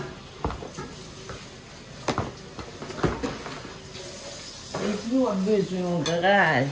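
A few light knocks and clicks of kitchen things being handled and set down on a counter, then a woman's voice near the end.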